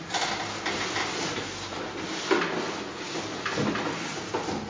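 Cardboard shipping box being handled: flaps and walls scraping and rustling, with a few dull knocks as the contents are shifted inside it.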